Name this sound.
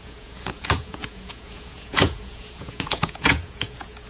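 slime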